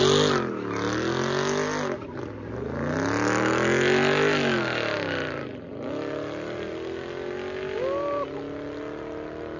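Car engine revving hard, its pitch climbing and falling about three times with screeching tires during the climbs, the sound of a burnout or donuts. In the last few seconds it settles into a quieter, steadier drone.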